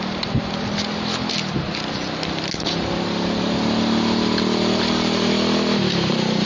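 Electric motor and gearbox of an RC rock crawler whining as it drives over rocks. The whine grows louder and drops in pitch about five and a half seconds in. Scattered clicks and knocks come through, with one sharp click about two and a half seconds in.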